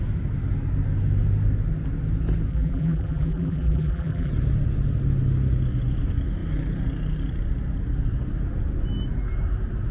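City street traffic: car engines and tyres making a steady low rumble.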